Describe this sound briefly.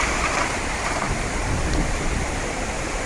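Muddy floodwater rushing in a steady, dense roar down a ravine channel swollen by heavy rain.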